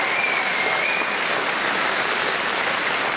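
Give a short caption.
Audience applauding, a steady clatter of many hands clapping.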